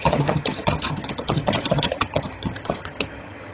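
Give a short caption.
Computer keyboard typing: runs of rapid keystrokes.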